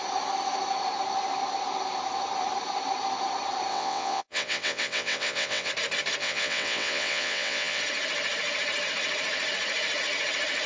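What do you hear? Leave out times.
Metal lathe running under cut, a steady machine hum with a constant whine.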